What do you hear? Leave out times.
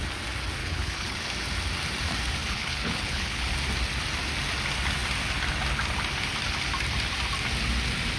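Yakisoba noodles with vegetables sizzling steadily in nonstick frying pans, freshly dressed with sauce; the sizzle slowly grows louder.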